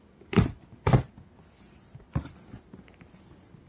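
A cardboard shipping box being handled and opened: two short, sharp scraping sounds about half a second apart near the start, then a fainter one past the middle and a few faint clicks.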